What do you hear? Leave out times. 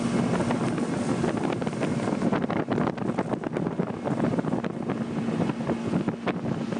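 Tohatsu outboard motor running at speed with a steady drone, under the rush of wake spray and wind on the microphone as the boat tows an inflatable ride.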